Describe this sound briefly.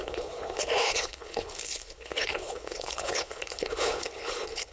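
Close-miked slurping and chewing of Indomie goreng instant fried noodles, with chopsticks scraping a metal sheet pan, a dense run of wet clicks and smacks.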